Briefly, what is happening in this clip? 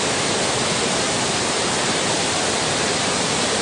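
Muddy flash-flood torrent rushing over a washed-out road edge: a steady, unbroken rush of water.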